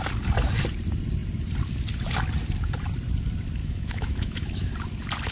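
Hands splashing and sloshing in shallow muddy water, with a few short, sharper splashes over a steady low rumble.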